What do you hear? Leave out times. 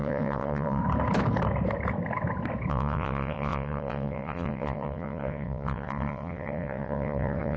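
Onboard sound of a small electric race car running on a wet track: a steady whine from the electric motor and drive over tyre hiss and water noise, broken by frequent sharp rattles and knocks from the chassis.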